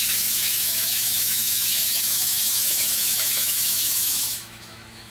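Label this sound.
water tap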